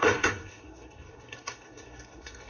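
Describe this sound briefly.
Metal utensil knocking against a mixing bowl with mashed potatoes.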